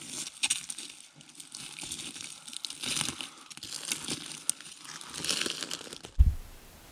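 Dry pine needles, twigs and forest litter crackling and crunching under hands and knees as a person crawls across the ground, in a run of rustles and sharp snaps. A sudden heavy thud about six seconds in, after which the crackling stops.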